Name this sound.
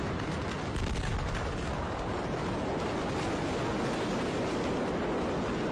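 explosion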